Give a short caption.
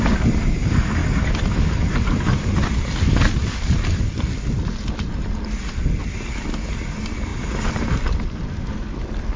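Mountain bike being ridden on a dirt trail: tyres rumbling over the ground, and the bike rattling with many small clicks and knocks, mixed with wind rumble on the microphone.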